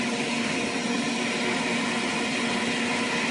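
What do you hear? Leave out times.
Centrifugal electric juicer running on high, a steady motor drone with a constant hum, while produce is pressed down its feed chute with the pusher.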